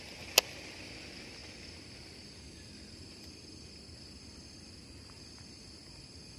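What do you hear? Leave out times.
Steady, high-pitched chorus of insects.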